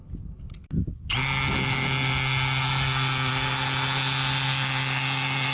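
Cordless drill screwing a long steel screw-in tent peg into gravel ground. A few light handling clicks come first as the peg is fitted to the chuck. About a second in, the motor starts and runs at a steady pitch, and the peg goes in without trouble.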